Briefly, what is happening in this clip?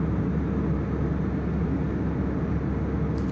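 Steady drone of an airliner's passenger cabin in flight.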